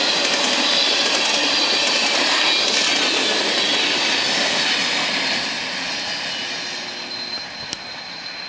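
Empty coal hopper train passing at speed: a loud, steady rush of wheels on rail as the last cars and the rear locomotive go by, fading away over the last few seconds.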